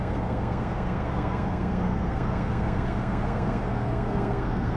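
Inside the cabin of a BMW E90 328i cruising on a highway: a steady low drone of engine and road noise. The stock exhaust is quiet enough that the engine's note barely stands out.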